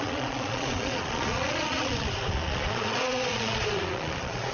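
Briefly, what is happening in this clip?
DJI Air 2S quadcopter's propellers whirring close by, their pitch wavering up and down.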